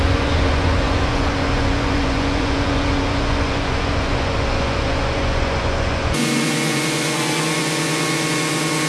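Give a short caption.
Heavy machinery engine, most likely the mobile crane's diesel, running steadily with a low rumble while it lifts a load.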